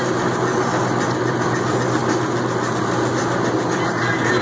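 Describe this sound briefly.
Steady engine and road noise of a moving vehicle heard from inside the cabin, with a constant low hum.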